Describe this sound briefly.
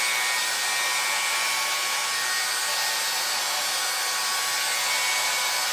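Helen of Troy 1.5-inch hot-air styling brush running steadily, its fan blowing a constant whirring rush of air as it is twirled through a beard.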